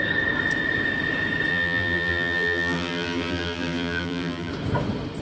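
Purple Line metro train running on the elevated track, heard from inside the car. A steady high-pitched wheel squeal sets in just after the start and holds for about three seconds over the running noise.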